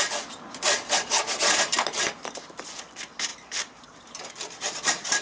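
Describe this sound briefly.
Handsaw cutting through a timber decking board in quick back-and-forth strokes, cutting a corner notch out of a slat.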